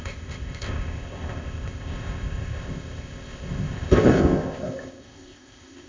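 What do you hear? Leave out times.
1990 ZREMB passenger lift car running with a low rumble.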